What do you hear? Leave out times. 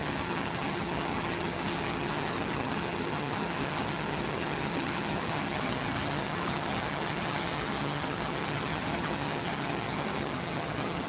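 Steady rushing noise of a swollen, fast-flowing river in flood.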